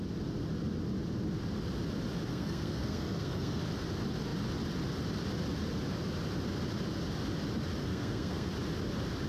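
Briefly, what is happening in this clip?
John Deere S790 combine harvesting corn, heard close to its 12-row 712C corn head: a steady, loud mechanical noise of the running machine and its corn head taking in stalks.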